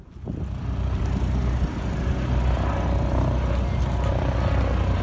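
Helicopter flying overhead: a steady low drone of rotor and engine that swells in over the first second.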